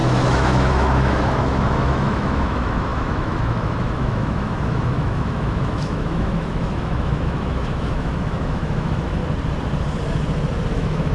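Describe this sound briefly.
Road traffic on a wide city boulevard: a steady rumble of car engines and tyres.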